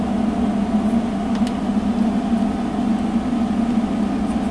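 Steady low hum and hiss from a tube signal tracer's speaker with the gain turned up while it warms up, with one sharp click right at the end as a knob or switch on the tracer is worked.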